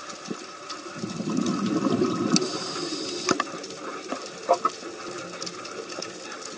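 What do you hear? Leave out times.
Underwater ambience picked up through a camera housing: a steady rush of water.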